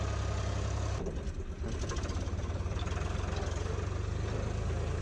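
An old tractor's engine running steadily, heard from inside the cab. About a second in, its note drops and turns into a rougher, pulsing beat.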